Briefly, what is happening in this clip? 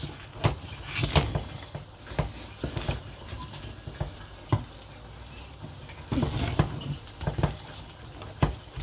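Kitchenware clatter: a spoon knocking and scraping against metal pots and dishes in irregular sharp clinks and knocks.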